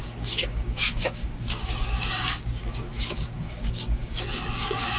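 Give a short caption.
Baseball trading cards sliding and rubbing against one another as a stack is thumbed through by hand: a few short papery swishes.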